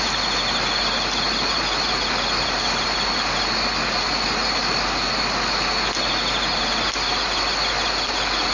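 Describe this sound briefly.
Crickets and other autumn insects chirping: a steady high trill.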